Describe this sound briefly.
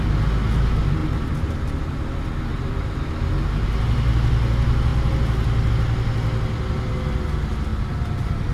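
Scania OmniCity bus's five-cylinder diesel engine running hard under way, heard from inside the saloon with a heavy low rumble.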